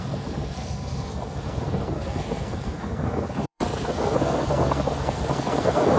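Motorboat under way: the engine runs with a steady low hum, under wind buffeting the microphone and rushing water. The sound drops out for an instant a little past three seconds in, then comes back louder.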